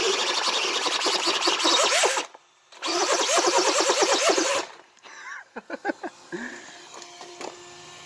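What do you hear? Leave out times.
RC buggy's 8200 kV brushless motor on a 3S LiPo, throttled hard in several long bursts for a burnout, its high whine mixed with tyres spinning and scrubbing on cement.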